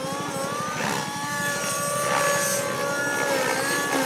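Synergy N5C model helicopter's Nova Rossi REX 57 glow engine running at flying speed with its rotor turning, the pitch gliding up and down as the helicopter is thrown through aerobatic manoeuvres.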